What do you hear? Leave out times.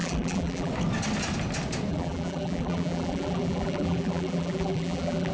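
ZiU-682 trolleybus on the move, heard from on board: a steady rumble of running gear under the whine of the traction motor.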